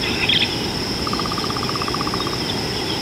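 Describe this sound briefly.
Bush ambience: a steady high-pitched insect drone over a low, constant rush of background noise, with a few short bird chirps scattered through.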